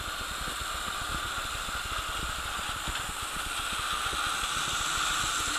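Hornby model train running on the layout's track: a faint, steady whir from the locomotive's motor and wheels that grows louder as the train passes close.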